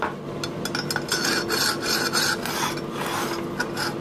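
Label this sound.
steel parts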